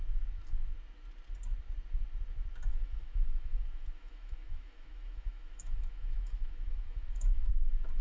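Computer mouse clicking a few times, short faint clicks spread out over a low steady hum.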